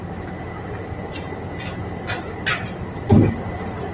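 Handling noises as a worker picks up a roll of stretch-wrap film: a few light scuffs, then one loud, dull knock a little past three seconds in.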